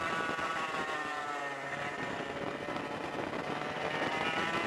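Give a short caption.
Onboard 100cc two-stroke kart engine at racing speed.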